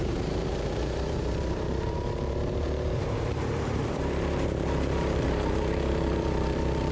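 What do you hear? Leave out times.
Go-kart engine running hard, its pitch climbing and falling back several times as the throttle is opened and lifted, over a steady low rumble.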